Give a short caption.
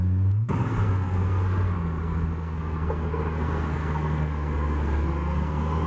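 A car's engine accelerating hard, heard from inside the cabin.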